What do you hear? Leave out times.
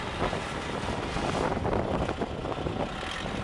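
A 1978 Case 580C loader backhoe's engine running as the machine drives and turns on gravel.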